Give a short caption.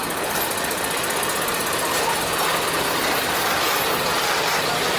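Class 117 first-generation diesel multiple unit drawing into a platform and running past.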